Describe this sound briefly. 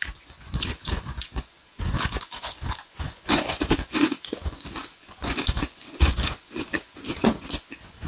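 Close-up chewing and crunching of crisp Oreo snacks by several people eating at once, with irregular crackling bites throughout.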